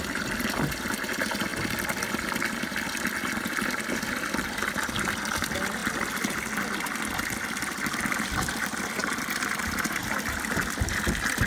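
A stream of water falling from a pipe into a stone trough, splashing steadily without a break.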